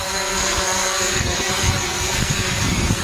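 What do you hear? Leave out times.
DJI Mavic Pro quadcopter's motors and propellers buzzing with a high whine, the pitch wavering as it descends and settles onto the landing pad.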